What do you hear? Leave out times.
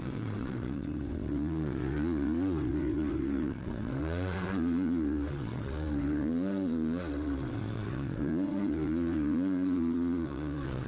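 KTM 450 SX-F motocross bike's four-stroke single-cylinder engine being ridden hard, revving up and dropping off over and over, its pitch rising and falling as the throttle is opened and shut.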